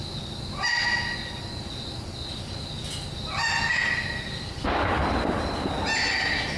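Fruit bats in a roosting cluster giving three short squawking calls, with a brief scuffling rustle between the second and third. A faint steady high-pitched tone runs underneath.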